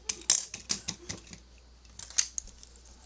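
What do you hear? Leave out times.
Plastic Lego pieces clicking and knocking as the joints of a model's leg are rotated and folded by hand.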